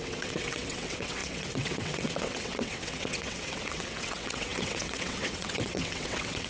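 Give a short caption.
Steady rain, with single drops striking a hard surface in sharp, irregular ticks over a constant hiss.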